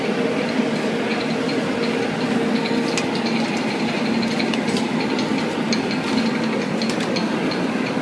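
Steady background noise of a busy taco stand: a constant low mechanical hum under general clatter, with scattered light clicks of knife and utensils. It cuts off suddenly near the end.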